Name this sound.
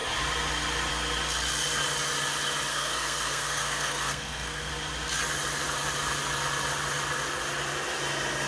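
belt grinder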